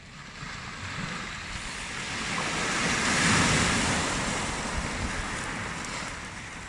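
A wave breaking on a pebble beach: the rush of surf builds, peaks about halfway through, then fades as the water runs back over the stones.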